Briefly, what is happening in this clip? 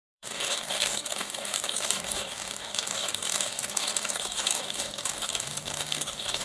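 Wort pouring in a steady stream from a copper pipe into a plastic fermenting bucket, splashing onto a foaming surface.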